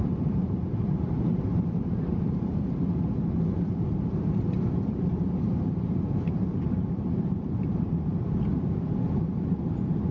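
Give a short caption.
Steady low cabin noise of an Airbus A330-300 airliner in cruise, the constant rush of airflow and engines heard from an economy seat.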